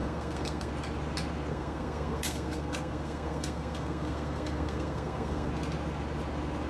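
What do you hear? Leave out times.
Scattered small clicks and taps of a screwdriver and metal parts as screws are worked out of the camera's circuit board.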